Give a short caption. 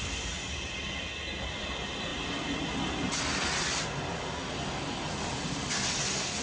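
Steam locomotive letting off steam.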